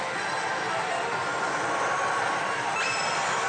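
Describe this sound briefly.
Pachislot parlor din: a dense, steady wash of noise from many slot machines.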